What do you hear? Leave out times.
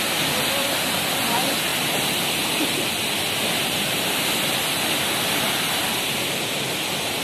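Steady rush of a tall waterfall, two streams of water plunging into a pool below.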